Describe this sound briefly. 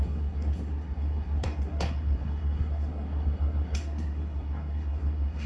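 Metal spoons and forks clinking now and then against ceramic bowls and plates, a handful of sharp separate clinks over a steady low hum.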